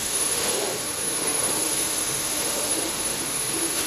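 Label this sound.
vacuum cleaner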